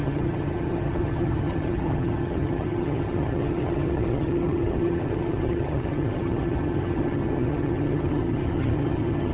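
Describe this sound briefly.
Tram running along its rails, heard from inside the car: a steady low rumble of wheels on track, with a faint high tone held above it.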